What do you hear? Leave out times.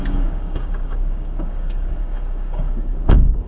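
Clicks and knocks of someone moving inside a stopped vehicle's cabin as the driver gets out, over a steady low hum.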